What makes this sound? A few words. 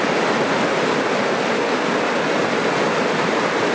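stream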